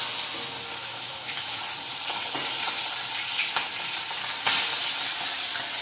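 Fish pieces frying in well-heated mustard oil in a steel wok, a steady sizzle. A metal spatula scrapes and knocks against the wok a few times as the pieces are turned over, loudest about four and a half seconds in.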